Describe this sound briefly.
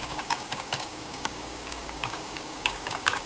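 Computer keyboard keys clicking as a password is typed.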